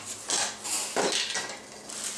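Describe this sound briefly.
Cardboard shipping box being opened by hand: packing tape slit with a hobby knife and the cardboard flaps pulled open, an irregular run of scraping, tearing and rustling sounds.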